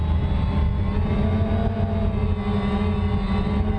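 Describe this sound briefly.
DJI Phantom quadcopter's electric motors and propellers buzzing steadily in flight, heard close up from the camera mounted on the drone. The pitch wavers and shifts several times as the throttle changes.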